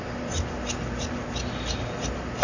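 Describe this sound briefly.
Large tailor's shears cutting trouser cloth along a chalk line.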